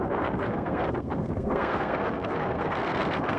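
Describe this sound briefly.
Wind buffeting the camera microphone, mixed with the engines of motocross bikes running on the track.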